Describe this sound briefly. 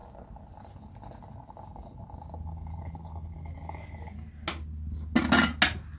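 About six sharp metallic knocks and clinks.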